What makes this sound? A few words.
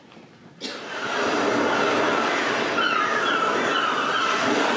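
train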